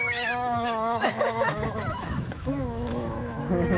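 Gulls calling over and over, short rising and falling cries. Under them a steady, low pitched tone is held for about a second, twice, once at the start and again near the end.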